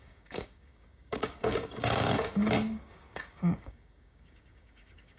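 Rustling and crinkling of paper and plastic being handled, with a few sharp clicks before and after a dense burst of crinkling in the middle, then faint quick ticking near the end.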